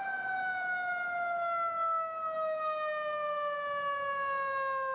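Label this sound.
siren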